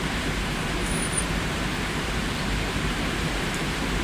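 Steady background hiss with no speech: an even, featureless noise, with a brief faint high tone about a second in.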